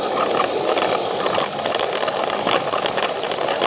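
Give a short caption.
Plarail battery-powered toy train running on blue plastic track, heard from on board: a steady motor whir and wheel rattle with many fine clicks as the wheels pass over the track joints.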